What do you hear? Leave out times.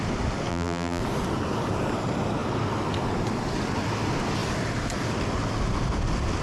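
Steady rush of river water.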